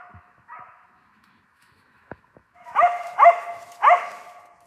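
Bear-hunting dog barking at a bear up a tree: a few faint barks in the first second, then three loud barks about half a second apart.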